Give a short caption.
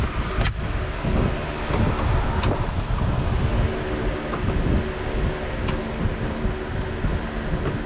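A steady mechanical hum with a low rumble and a few steady tones.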